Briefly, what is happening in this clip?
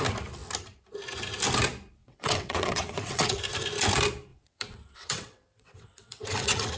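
Plastic VHS cassette being handled against a video cassette player's casing.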